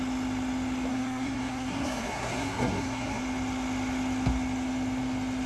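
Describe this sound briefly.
A Mack LEU garbage truck with a Labrie Expert 2000 side-loading body runs with a steady droning tone.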